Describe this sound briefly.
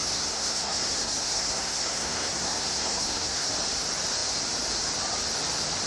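Steady summer cicada chorus, a continuous high hiss that holds at an even level without a break.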